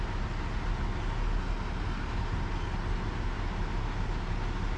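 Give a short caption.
Grove mobile crane's diesel engine running steadily under a lift.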